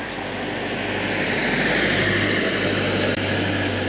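Steady rushing rumble of motor traffic with a low hum underneath, building to its loudest around the middle and easing slightly near the end.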